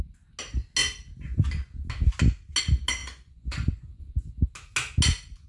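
Dishes and cutlery clinking and knocking: an irregular run of sharp strikes, two or three a second, many with a short high ringing tone.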